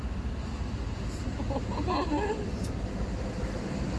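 A few short muffled vocal sounds about two seconds in from a person eating food too hot to hold in the mouth, over a steady low rumble.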